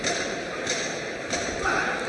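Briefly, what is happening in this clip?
Boxing gloves landing punches in an exchange: a few short, sharp slaps over the murmur of a crowd in a hall, with some voices shouting from ringside.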